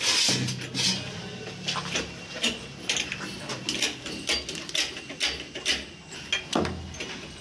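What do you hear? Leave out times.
Repeated sharp knocks and clinks as a 6-inch reinforced-concrete core is worked out of a steel core drill bit and handled on a concrete floor.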